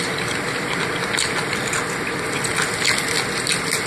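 Crispy fried chicken being pulled apart by hand and chewed, giving a few faint crackles and clicks over a steady background hiss.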